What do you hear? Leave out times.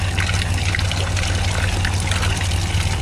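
Steady stream of livewell water pouring from the bass boat's outlet and splashing into a mesh weigh-in bag, with a constant low hum underneath.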